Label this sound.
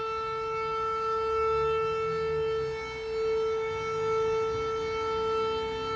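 siren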